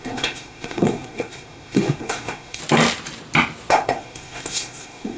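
Oracle cards being gathered off a table and handled in the deck: a handful of soft taps, slides and rustles, spaced irregularly.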